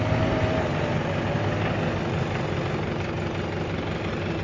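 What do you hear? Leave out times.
JCB 3DX backhoe loader's diesel engine running steadily under load while the machine digs and pushes earth, its note shifting now and then as the load changes.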